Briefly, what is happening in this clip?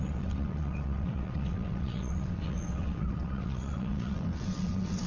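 A steady low mechanical hum, like an engine running, with faint short bird chirps now and then.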